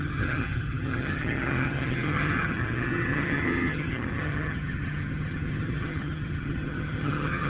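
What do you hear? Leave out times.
Motocross motorcycle engines racing, their revs climbing and falling as the riders work the throttle and shift.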